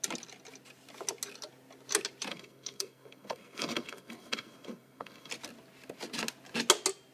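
Bungee-cord hooks being unhooked from the bolts on a steel RC-car trailer: an irregular run of small metal clicks and rattles, with one louder clack near the end before it stops.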